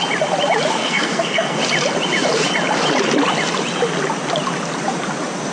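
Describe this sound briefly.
Shallow creek water flowing steadily over a rippled run.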